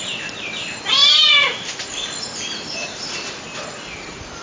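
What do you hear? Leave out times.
Tortoiseshell cat meowing over and over.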